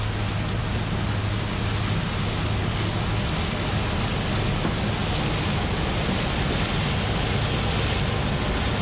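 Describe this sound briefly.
John Deere 8820 combine with a 643 corn head harvesting standing corn.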